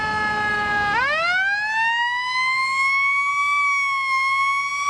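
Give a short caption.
Fire engine's mechanical siren in one long falling wail as it coasts down.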